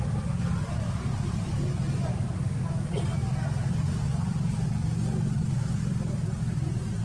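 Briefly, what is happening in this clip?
A steady low rumble under faint, indistinct background sounds.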